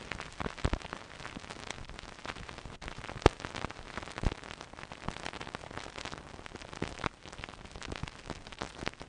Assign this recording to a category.
Sound effects > Objects / House appliances